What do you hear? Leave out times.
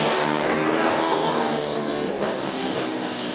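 Several youth speedway motorcycle engines racing together, their pitches rising and falling as the bikes throttle on and off around the track.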